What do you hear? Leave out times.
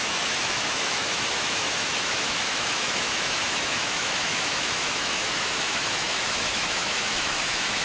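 Waterfall pouring over rock, heard from inside the falling water and spray: a loud, steady rush.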